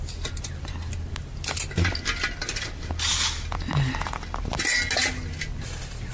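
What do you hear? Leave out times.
Scattered light clinks and small splashes of eggs being handled in an aluminium pot of water and set on a steel plate, with chickens clucking in the background.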